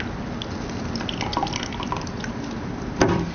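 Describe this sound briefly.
Whey dripping and trickling into a plastic container as a cheesecloth bundle of fresh paneer curds is squeezed.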